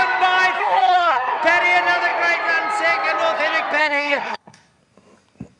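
A horse-race caller's excited, high-pitched commentary on the finish, cutting off suddenly about four and a half seconds in to near silence.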